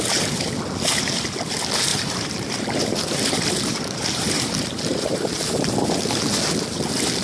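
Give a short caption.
Wind buffeting a phone microphone, with water sloshing as someone wades through shallow sea water.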